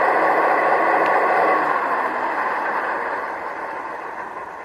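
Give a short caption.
Diesel engine sound from a Soundtraxx Tsunami 2 EMD decoder playing through the speakers of an HO scale MP15AC model locomotive. It runs loud and steady with a low hum.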